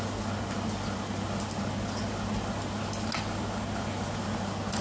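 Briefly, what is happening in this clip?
Steady low machine hum, with a few sharp taps scattered through it.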